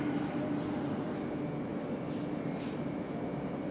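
Steady hum of an E235-1000 series electric train standing at the platform, with a faint steady high whine joining about one and a half seconds in.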